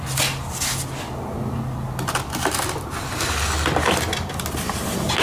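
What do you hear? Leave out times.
Foam RC airplane wing being slid over its spar and pressed onto the fuselage, making scattered clicks, taps and rubbing of foam and plastic.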